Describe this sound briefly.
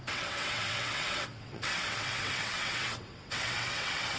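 Airbrush spraying paint, a steady hiss of air and paint from the nozzle held close to the model's surface.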